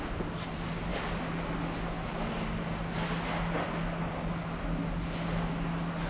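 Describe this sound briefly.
A steady low mechanical hum over an even background noise, unchanging in level.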